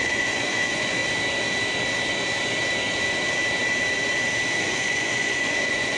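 Handheld hot-air dryer running steadily, with a high, steady whine over the rush of air, drying wet paint.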